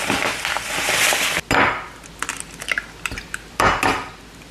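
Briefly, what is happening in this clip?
Breadcrumbs pouring from a plastic bag onto a tray with a rustling hiss, ending in a sharp knock. A few sharp knocks follow as eggs are cracked against a ceramic bowl.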